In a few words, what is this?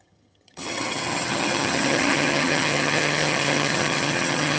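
blender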